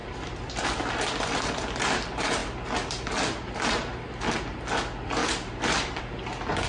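Plastic bag of frozen shredded potatoes shaken over a baking dish: the bag crinkles and the frozen shreds drop into the pan. After a quieter second and a half it comes in short rustling bursts, about two a second.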